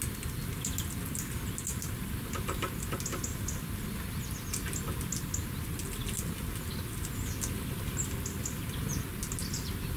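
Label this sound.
bird pecking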